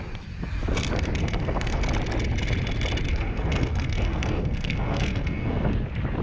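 Mountain bike descending a dirt trail at speed: wind buffeting the camera microphone with a loud low rumble, over tyre noise on dirt and a steady run of clicks and rattles from the bike jolting over bumps.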